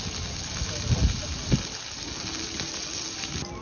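Pork and fat sizzling and spattering on a very hot moo kratha grill pan: a steady crackling hiss with a couple of low knocks, which thins out suddenly near the end.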